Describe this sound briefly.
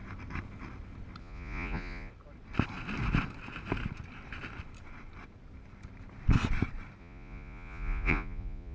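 Bare branches and twigs scraping, snapping and knocking against an aluminium bass boat and its gear as the bow is pushed into brush along the bank, with irregular rustling and sharp knocks.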